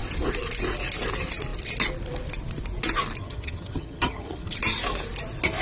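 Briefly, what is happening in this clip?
A metal spatula stirring and scraping thick masala gravy in a black kadai, with irregular clinks and scrapes against the pan over the sizzle and bubbling of the gravy as it heats toward the boil after water has been added.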